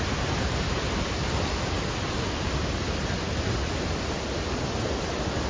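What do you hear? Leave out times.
A steady, even hiss spread across all pitches, with no tones, beat or voice in it.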